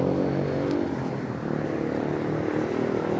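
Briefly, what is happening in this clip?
Street traffic.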